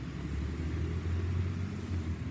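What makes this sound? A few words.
garbage truck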